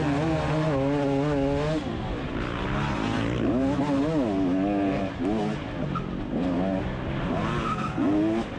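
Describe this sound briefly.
2024 KTM SX 250 two-stroke motocross engine revving hard and falling off again and again as the rider works through the gears and corners.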